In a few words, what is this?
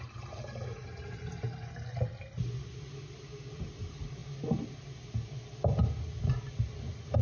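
pouring water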